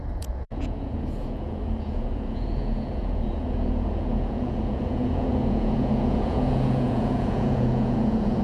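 Diesel engine of a yellow on-track maintenance machine passing close by at low speed: a steady engine note with wheel and rail noise, growing louder as it draws level. A brief dropout under a second in.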